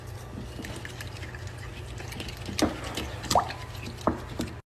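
Small coil whisk beating a thick cream-and-cheese mixture in a glass bowl: wet, sloppy stirring with three sharp clicks of the whisk about three to four seconds in. The sound cuts off abruptly near the end.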